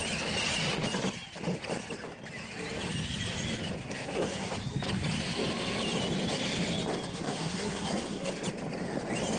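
Radio-controlled monster trucks racing on dirt: high-pitched motor whine rising and falling with the throttle over the scrabble of big tyres, with a few sharp thuds from landings and bumps.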